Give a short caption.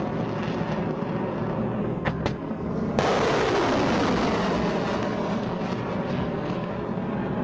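Rocket motors of S-300PM2 Favorit surface-to-air missiles in flight after launch: a loud, continuous rushing noise whose pitch falls as each missile climbs away.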